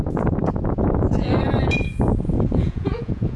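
Wind buffeting the microphone, with a single bright clink of glass bottles about halfway through.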